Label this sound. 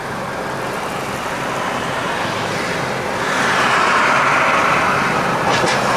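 vehicle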